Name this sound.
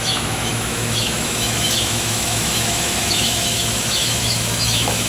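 bird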